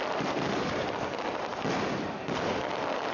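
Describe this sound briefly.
Fireworks display: aerial shells bursting one after another in quick succession, their bangs and crackle overlapping into a continuous loud barrage.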